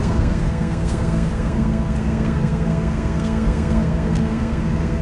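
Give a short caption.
A car driving slowly on a dirt road, heard from inside the cabin: a steady engine and road rumble, with a few short knocks and rattles from bumps.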